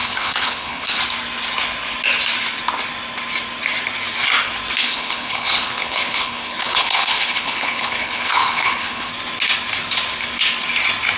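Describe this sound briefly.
A sheet of A4 paper rustling and crackling as hands fold and crease it, with many short, irregular snaps of the paper.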